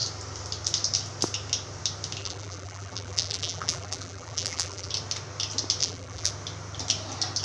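Hot oil sizzling in an aluminium kadai, with rapid, irregular crackles and pops as mustard seeds, chana dal and cumin seeds fry in it during a tempering. A steady low hum runs underneath.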